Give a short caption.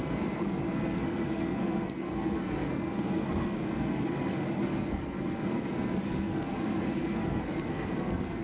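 Steady cabin noise of a Boeing 737-800 taxiing, heard from inside the cabin over the wing: the CFM56-7B engines running at idle with a constant low hum of engine and rolling noise and a faint steady high whine.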